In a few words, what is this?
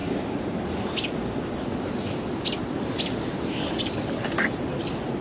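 bird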